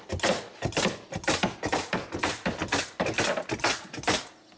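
Claw hammer tapping nail heads flush into plywood roof sheathing in a quick, even run of sharp knocks, about five a second, with a short pause near the end. The nails were left standing proud because the nail gun's compressor pressure was set too low.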